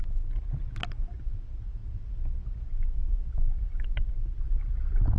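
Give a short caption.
Muffled sea water sloshing around an underwater camera beside a rowing boat's hull.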